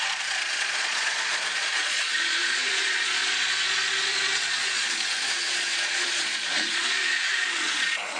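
Electric angle grinder running and cutting into the wall at the edge of the hole, a steady high whine with its motor note rising and falling twice.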